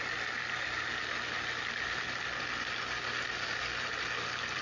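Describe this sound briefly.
Water trickling and splashing steadily in a small pond water feature, a continuous even patter over a low constant hum.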